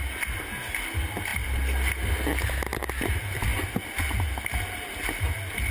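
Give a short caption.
Loud, deep bass from the show's sound system, coming in long sustained stretches with short breaks, over the noise of a dense crowd.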